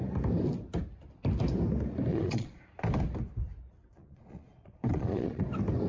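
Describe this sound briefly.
Skateboard wheels rolling on a plywood half-pipe ramp, with sharp clacks and knocks of the boards hitting the ramp. It comes in runs.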